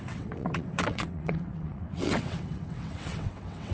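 Rabbit manure emptied from buckets into a plastic feed bag: irregular rustles of the bag and sharp knocks of the bucket, the loudest a little over two seconds in.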